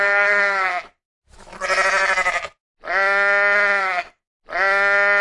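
Sheep bleating: four separate calls, each a little over a second long, the second one more quavering than the others.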